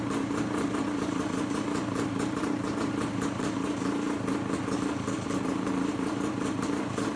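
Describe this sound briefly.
1976 Honda MT250 Elsinore's single-cylinder two-stroke engine running steadily at idle.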